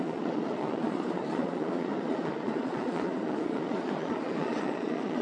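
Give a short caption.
R142-series New York subway train pulling out of the station.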